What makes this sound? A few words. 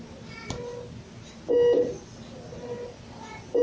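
patient monitor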